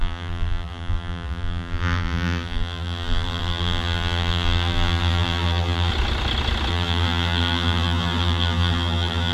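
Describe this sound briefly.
Mercedes-Benz MBE4000 inline-six diesel truck engine idling steadily, heard close up from the open engine bay. It runs and holds an even idle. A few short thumps come through.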